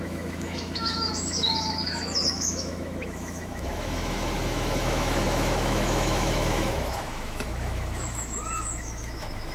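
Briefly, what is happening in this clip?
A narrowboat's diesel engine running steadily at cruising speed, a low even thrum.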